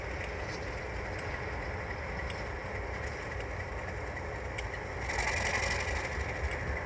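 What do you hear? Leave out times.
Diesel-electric switching locomotive moving slowly, its engine giving a steady low rumble with a faint steady whine and scattered clicks.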